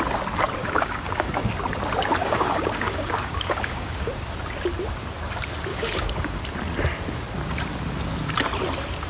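Canoe being paddled through still floodwater: soft paddle splashes and drips, with scattered small knocks and clicks on the hull.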